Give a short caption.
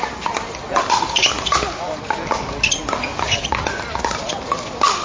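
Scattered sharp pops of pickleball paddles hitting plastic balls on several courts at once, over background voices of players and onlookers talking.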